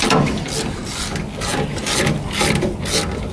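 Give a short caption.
Hand ratchet wrench clicking in short, uneven strokes, with metal scraping, as the bolts of a Wilwood front brake caliper are tightened.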